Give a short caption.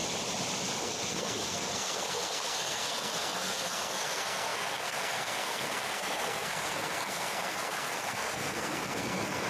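A shallow mountain stream running over rocks and small cascades between boulders: a steady rush of water.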